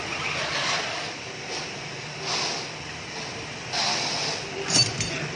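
Auto repair shop background noise with soft hissing swells, and one sharp metallic clink about five seconds in.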